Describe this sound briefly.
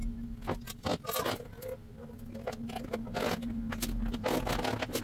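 Plastic food-storage bowls and lids being handled and sorted: irregular light clicks, knocks and scrapes as lids are picked up, matched and set down, over a faint steady hum.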